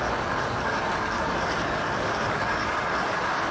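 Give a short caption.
Standard gauge tinplate model trains running on three-rail metal track: a steady rumble and rattle of wheels on the rails.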